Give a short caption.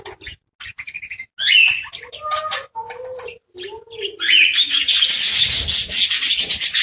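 Pet budgerigars chattering: bursts of scratchy warbling and chirps that come and go.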